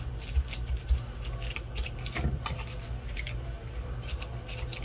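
Paper being handled on a work surface: irregular rustling, crinkling and small taps as glued paper and a doily are pressed and smoothed by hand, over a steady low hum.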